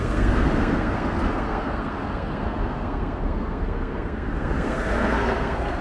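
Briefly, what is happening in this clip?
City road traffic: a steady hum of car engines and tyres on a multi-lane street, swelling several times as vehicles pass close by.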